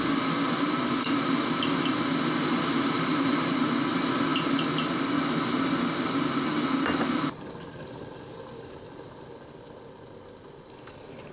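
Electric coffee machine running with a steady loud hum and a few light clinks, cutting off abruptly about seven seconds in, leaving quiet room tone.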